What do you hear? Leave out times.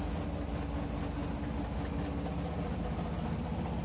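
A 426 race Hemi V8 with dual four-barrel carburettors idling loudly and steadily, heard from inside the car.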